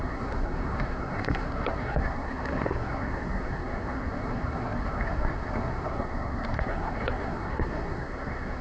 lake Alausas, Lithuania, ice
hydrophone between the broken ice on the lake